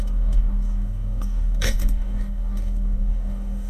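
Tarot cards being picked up and shuffled by hand, with faint slides and taps and one sharper click about two seconds in, over a steady low hum.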